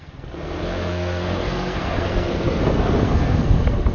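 A motor vehicle's engine accelerating. It comes in about half a second in and grows steadily louder.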